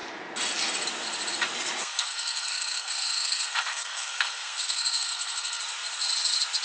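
Small stainless steel wire brush scrubbing the ground-out crack on a boat propeller with acetone, in quick, repeated scratchy strokes, cleaning the metal before it is TIG welded.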